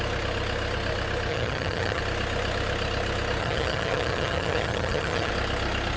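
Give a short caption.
Massey Ferguson tractor's diesel engine running steadily under load, belt-driving two tubewell pumps, with water gushing from the outlet pipes into the channel.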